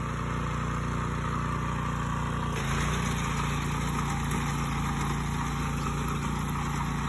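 Small engine of a gearbox-driven, walk-behind self-propelled reaper running steadily while the machine cuts standing rice.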